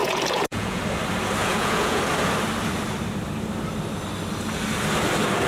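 Water splashing from a garden fountain spout, cut off suddenly under half a second in. Then a steady rush of sea surf with wind on the microphone, swelling and easing twice.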